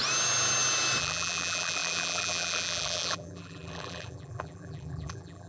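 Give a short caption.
Cordless drill running.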